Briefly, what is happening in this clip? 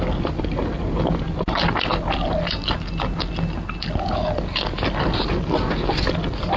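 Close-miked biting and chewing of grilled barbecue skewers, with irregular crunches.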